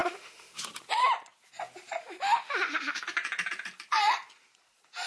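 A young boy laughing hard in bursts: high squeals and a run of quick laugh pulses, with a brief pause shortly before the end.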